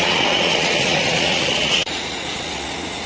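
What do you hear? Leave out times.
Container freight train rolling past close by on a curve.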